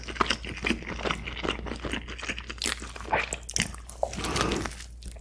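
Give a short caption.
Close-miked eating of a fried chicken burger: chewing full of small crackles and wet mouth clicks.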